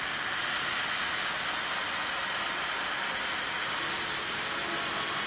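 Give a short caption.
Sawmill machinery running steadily with a dense mechanical noise.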